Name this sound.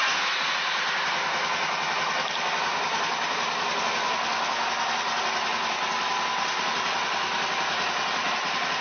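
motorcycle engine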